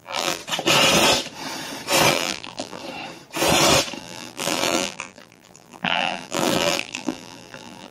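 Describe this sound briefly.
A person slurping instant ramen noodles from the pot.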